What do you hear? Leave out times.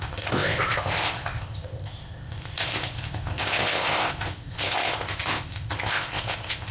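A foil potato chip bag crinkling and the chips inside crackling as hands work the bag.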